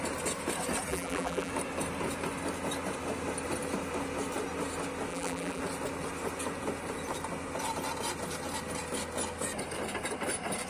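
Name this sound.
excavator engine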